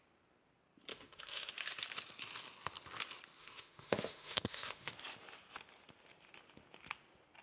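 Crinkling and rustling of things being handled on a cluttered table, starting about half a second in, with a few sharp clicks and knocks around the middle.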